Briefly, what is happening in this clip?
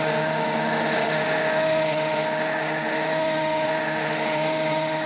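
Gas string trimmer engine running at a steady, even speed as its line head cuts through periwinkle (creeping myrtle) ground cover.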